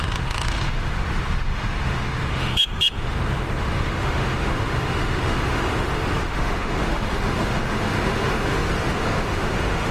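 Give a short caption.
Diesel engines of John Deere and Massey Ferguson tractors running steadily as they drive slowly one after another across a grass field, with a heavy steady low rumble.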